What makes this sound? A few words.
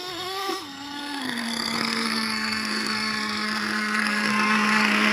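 RC nitro engine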